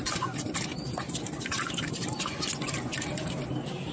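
Spatula stirring boiled hog plums in liquid inside an aluminium pressure cooker: faint, irregular clicks and scrapes against the pot with light sloshing.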